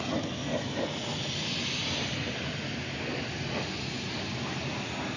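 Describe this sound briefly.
Airplane engine running steadily, a constant drone with a low hum.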